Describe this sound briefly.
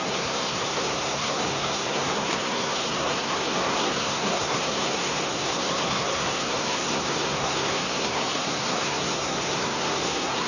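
Steady, even hiss of water, like rain falling on the river's surface, with no separate splashes standing out.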